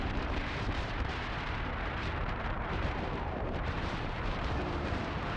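Wind buffeting the camera's microphone on the deck of a boat under way, a loud steady rushing with deep rumbling gusts, over water rushing past the hull.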